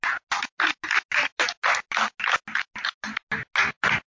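A few people clapping their hands in applause, about five claps a second, each clap short and sharp with silence between.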